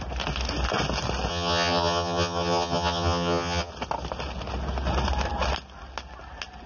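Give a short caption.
Plastic bubble-wrap packaging being torn open by hand: crinkling and tearing with sharp crackles.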